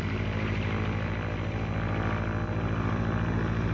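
Single-engine propeller aircraft in flight: a steady engine-and-propeller drone that holds one pitch.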